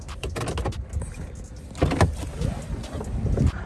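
Someone getting out of a car: clicks and knocks of the door latch and door being handled, the loudest about two seconds in, then a run of low thumps like footsteps on dry ground.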